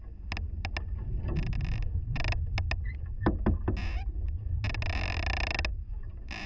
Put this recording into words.
A dead tree moving against another in the wind created unpredictable rhythms and patterns of creaks. The internal sounds can be heard by putting your ear on the trunk and were recorded with a contact mic. The external sounds were also recorded in sync. This track is mix that moves from the outside to the inside of the tree and back. Inside the wind blowing through the tree top creates lovely, but quiet, bass frequencies. Outside a chiffchaff calls nearby and later a blackbird sings.